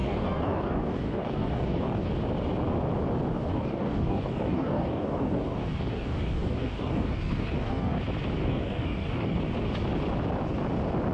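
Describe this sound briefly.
Strong wind buffeting the microphone: a loud, steady, unbroken rush.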